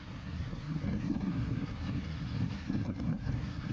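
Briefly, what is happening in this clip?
Wind buffeting a camera microphone.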